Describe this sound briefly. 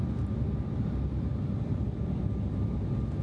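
Steady cabin noise of an Embraer E175 airliner descending on approach to land: the rumble of its GE CF34 turbofan engines and the rush of air over the fuselage, heaviest in the low end, with a faint steady whine above it.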